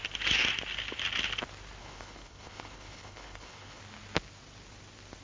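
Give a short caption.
Hiss and crackle of an old optical film soundtrack.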